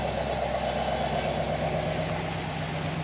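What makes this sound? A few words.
car engine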